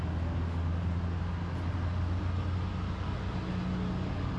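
Road and engine noise inside a moving car's cabin: a steady low drone with tyre hiss above it.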